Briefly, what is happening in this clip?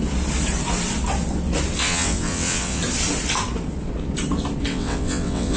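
Eating by hand: chewing and mouth smacks, with many small irregular clicks and taps of fingers picking at scraps on a plate.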